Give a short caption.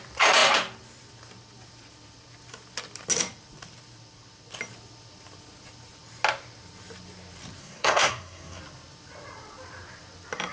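Workshop sounds from stripping a ZF 16S 151 truck gearbox.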